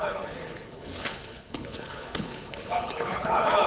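Raised voices calling out in a large hall, with a few sharp thumps from grapplers' bodies and feet on the mat between the calls. The loudest call comes near the end.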